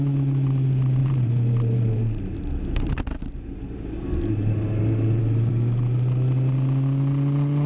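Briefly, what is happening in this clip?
Kawasaki Ninja ZX-6R 636's inline-four engine on the move, with wind rush.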